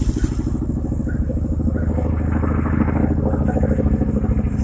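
CH-47 Chinook tandem-rotor helicopter approaching at a distance: a faint, steady low drone with the fast, even beat of its rotor blades.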